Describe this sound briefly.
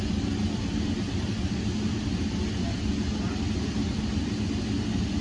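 Steady running noise of a Tri-Rail commuter train heard from inside a passenger coach rolling along at speed: a constant low rumble from the wheels and rails with a steady hum.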